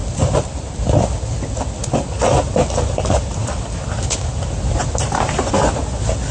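Open wood campfire crackling, with scattered irregular pops and a few soft thumps.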